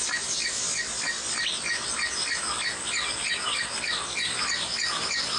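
Minivets calling: rapid short chirps, about three or four a second, with several birds overlapping.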